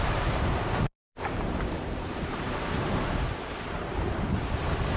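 Small waves washing onto a sandy beach, with wind rumbling on the microphone. About a second in, the sound cuts out to complete silence for a split second, then resumes.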